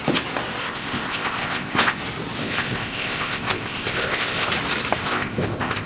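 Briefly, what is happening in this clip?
Paper pattern sheets rustling and being torn as several people handle them, with scattered short crackles.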